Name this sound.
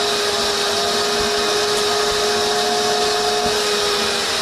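vacuum cleaner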